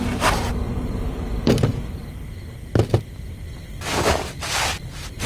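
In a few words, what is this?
knocks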